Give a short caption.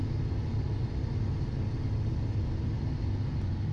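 Steady cockpit noise of a Cessna Citation XL twin-turbofan business jet descending on approach: airflow and engine noise.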